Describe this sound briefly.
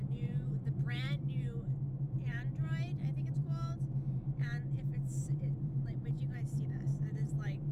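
Steady low hum of a car heard from inside the cabin, running evenly under a woman's talking.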